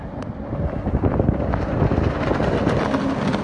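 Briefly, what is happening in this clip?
Watercraft engine running steadily at speed, with wind buffeting the microphone and water rushing past.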